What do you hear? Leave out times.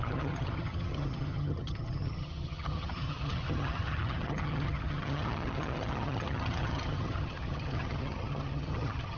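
Wind rushing over the microphone of a camera on a moving mountain bike descending a dirt trail, with the tyres rumbling and crunching over loose gravel.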